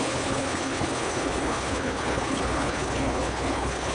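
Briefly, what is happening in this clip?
Doosan Puma 2000SY CNC lathe running.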